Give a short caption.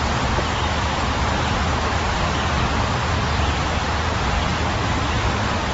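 Steady outdoor background noise with a low rumble and no distinct events.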